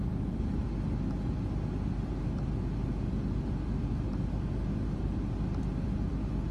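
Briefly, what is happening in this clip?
Ram pickup's diesel engine idling, a steady low rumble heard inside the cab.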